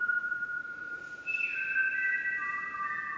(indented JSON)
{
  "title": "La Chaise-Dieu, France - salle de l'écho",
  "date": "2013-05-02 16:06:00",
  "description": "une pièce carrée, voutée, en pierre... réputée pour la qualité de son acoustique (près de 4 secondes de réverbération). ici quelques jeux de voix, de sifflet pour faire sonner différentes fréquences del'espace.",
  "latitude": "45.32",
  "longitude": "3.70",
  "altitude": "1076",
  "timezone": "Europe/Paris"
}